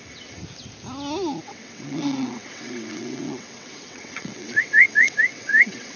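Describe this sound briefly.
A dog whimpering and giving short vocal sounds on and off. Through it, small birds repeat quick runs of three or four rising chirps.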